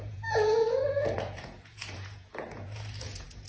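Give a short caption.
Dachshund puppy chewing and mouthing her toys.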